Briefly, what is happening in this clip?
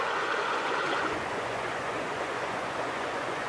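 River water running over shallow, rocky riffles: a steady rushing flow.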